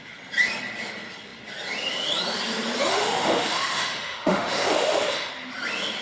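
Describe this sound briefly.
R/C monster truck driving hard on a smooth concrete floor: its electric motor whines, rising in pitch again and again with each burst of throttle, with tyres squealing on the concrete.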